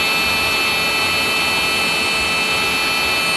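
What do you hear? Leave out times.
Electric heat gun running steadily: its fan gives a constant rush of air with a thin, high whine, as it heats a solder-seal wire connector until the solder ring melts.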